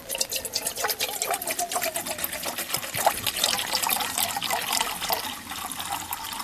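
Water poured in a steady stream from a bottle into a small metal camping pot. The pitch of the filling rises gradually as the pot fills.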